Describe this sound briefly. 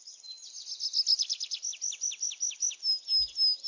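Outdoor garden ambience: a steady high-pitched insect drone.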